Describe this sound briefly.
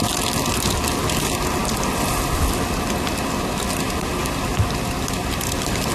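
Heavy wet snow falling: a faint, steady pattering hiss with a few scattered soft ticks.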